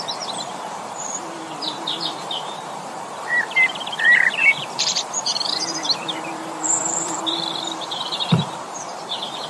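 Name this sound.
bird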